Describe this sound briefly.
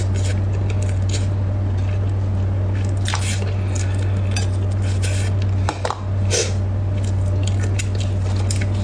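Eating spicy braised fish: chopsticks clicking and scraping on a plate and a plastic bowl, with many short wet squishing and sucking sounds, over a steady low hum.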